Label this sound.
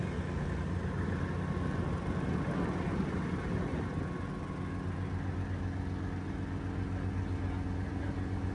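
helicopter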